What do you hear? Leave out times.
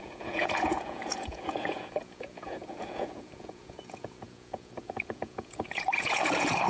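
Water splashing and sloshing around a camera held at the surface on a pole, in irregular surges.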